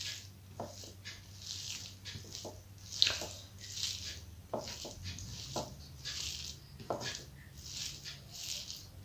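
Fingers mashing and mixing cooked rice with fenugreek greens (methi shak) on a steel plate: repeated soft squishes, with a few light clicks.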